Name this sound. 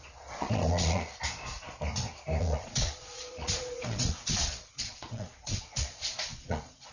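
dog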